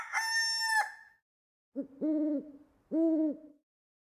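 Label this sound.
rooster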